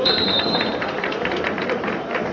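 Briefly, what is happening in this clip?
Live pitch-side sound of a football match.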